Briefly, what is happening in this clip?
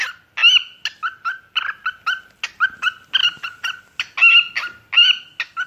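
Lutino cockatiel singing.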